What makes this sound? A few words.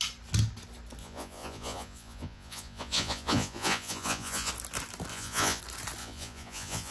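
plastic wrap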